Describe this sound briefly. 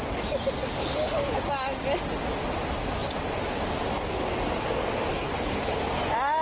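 Steady outdoor city background noise: a low rumble of road traffic with faint voices.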